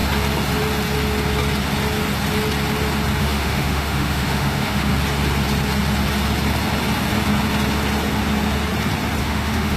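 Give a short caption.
Excavator diesel engine running as a Kobelco SK140-8 digs sand.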